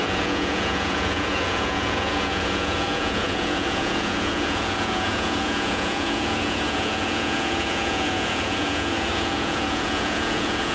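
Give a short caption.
Central-mix concrete batch plant running: a loud, steady mechanical drone from the plant's turning mixer drum and drive machinery, with several steady humming tones and no let-up.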